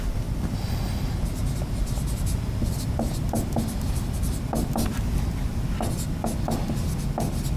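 Dry-erase marker writing on a whiteboard: faint scratching strokes, with a string of short ticks as the tip meets the board from about three seconds in.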